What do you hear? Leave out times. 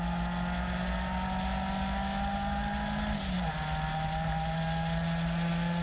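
Caterham Seven's 2.3-litre Ford Duratec four-cylinder racing engine running hard under load. Its pitch holds steady and climbs slowly.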